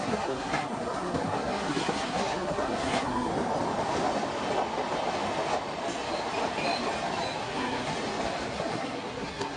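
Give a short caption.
Twin WDM3D ALCO diesel locomotives passing close under power, their engines chugging with a deep steady note.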